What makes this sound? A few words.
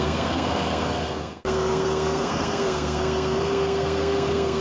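diesel engine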